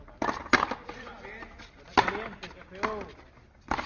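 Frontenis ball struck hard by racquets and off the frontón wall during play: four sharp cracks, two close together near the start, then two more about a second apart.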